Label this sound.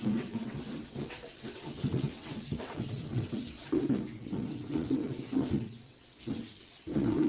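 hose spray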